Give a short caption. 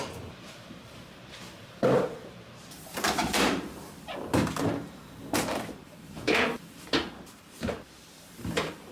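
Clothes being tossed and pushed into the drum of a Whirlpool front-loading washer.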